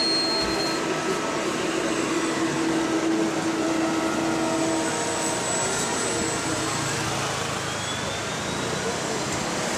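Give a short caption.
Red double-decker diesel bus drawing up at a stop, its engine idling with a steady hum while it stands.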